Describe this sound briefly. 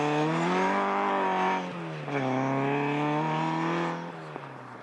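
Rally cars at full throttle, one after another, starting with a Peugeot 205: engine pitch climbs and drops sharply with each gear change. The sound fades for a moment early on and later cuts abruptly to another, fuller-sounding car revving hard.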